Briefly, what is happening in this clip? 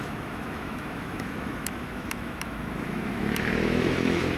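Steady outdoor vehicle noise with a few sharp clicks.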